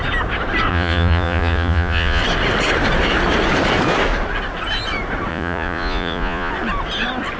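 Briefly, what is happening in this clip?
A large flock of water birds calling all at once, with honking calls over a bed of surf that swells louder a few times.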